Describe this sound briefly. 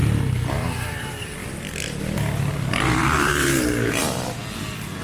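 Motocross bikes' engines revving hard and easing off as riders race past, the pitch rising and falling with the throttle in several surges.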